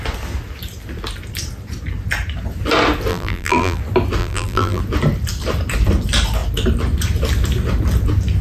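Spoons and chopsticks clicking and scraping against ceramic rice bowls while two people eat, in scattered small knocks, with the loudest clinks about two and a half and three and a half seconds in.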